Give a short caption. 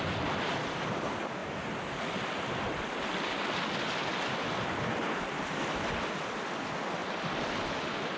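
Small Gulf of Mexico waves breaking and washing up a sandy beach.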